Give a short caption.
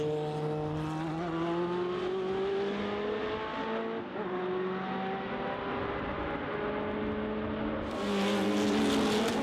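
Historic race car engines at high revs.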